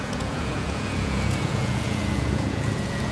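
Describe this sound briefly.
Steady low outdoor rumble with a faint hum.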